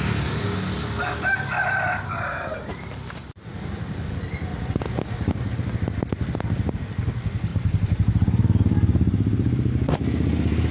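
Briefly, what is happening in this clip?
Street traffic, mostly motorcycles and cars passing with their engines running.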